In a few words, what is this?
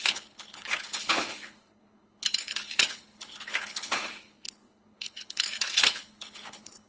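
coins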